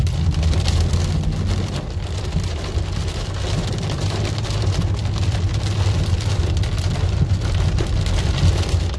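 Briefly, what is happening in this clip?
Rain hitting a car's roof and windshield, heard from inside the cabin, over the steady low rumble of the car driving on a wet road.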